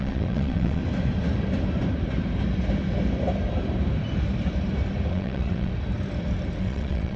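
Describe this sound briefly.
Covered hopper cars of a Union Pacific freight train rolling steadily past, their steel wheels running on the rails in an even, unbroken noise.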